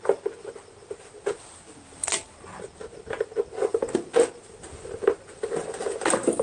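Hands handling wiring on a lawn tractor's plastic body: irregular light clicks, taps and rustles of wire, plastic and jacket cloth, the sharpest tap about four seconds in.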